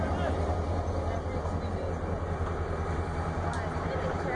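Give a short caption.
Diesel locomotive engine running with a steady low drone as it passes close alongside, growing a little fainter as it draws away. Passengers talk over it.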